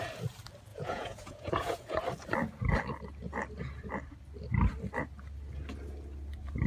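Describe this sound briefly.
Pigs grunting, many short grunts one after another from a sow and her piglets.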